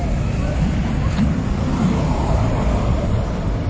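Outdoor street sound at a small march: several people talking indistinctly over a steady rumble of road traffic and wind on the microphone.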